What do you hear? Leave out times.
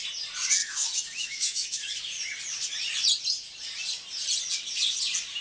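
A mixed flock of caged birds, songbirds and parrots together, calling at once in a large colony aviary: a dense, unbroken chatter of high chirps, squawks and whistles, with an occasional lower call sliding downward.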